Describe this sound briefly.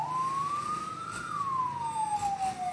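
Fire truck siren wailing.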